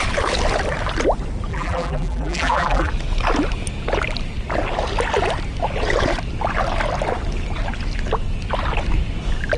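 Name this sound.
wading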